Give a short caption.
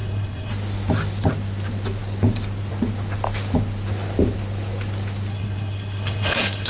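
A knife and a small brush spreading onto a halved butternut squash on a wooden cutting board: scattered light taps, scrapes and rubs.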